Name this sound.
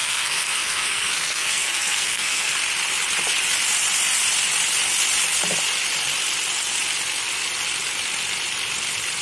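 frying chicken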